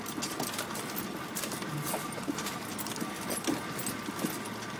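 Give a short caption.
Land Rover Discovery Mk1 engine running steadily, heard from inside the cabin while driving over rough off-road ground, with scattered rattles and knocks from the body and loose items.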